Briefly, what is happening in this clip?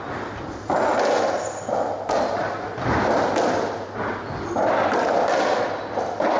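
A racketball rally on a squash court: the ball is struck by rackets and smacks off the walls in an irregular run of hits, each one echoing in the enclosed court.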